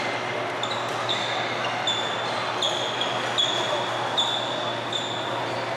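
Badminton hall during a match: racket hits on the shuttlecock and a run of short, high squeaks about one a second, typical of court shoes on the mat, over a steady hum and murmur of the hall.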